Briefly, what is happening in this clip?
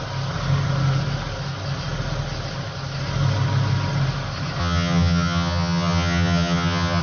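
Chevrolet C10 pickup's fuel-injected 350 V8 idling steadily, with two sharp clicks.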